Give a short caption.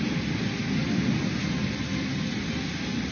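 Heavy rain and fast-flowing floodwater rushing down a street, a steady noise with no breaks.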